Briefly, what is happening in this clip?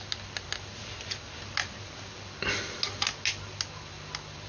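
Stainless steel Victorinox multitools being handled: a few light metallic clicks as a Phillips screwdriver is opened and the tools knock against each other.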